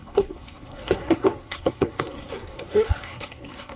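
Irregular light clicks and knocks of a spring-roller slide-out window awning being unhooked and retracted by its pull strap, with a brief higher-pitched sound about three seconds in.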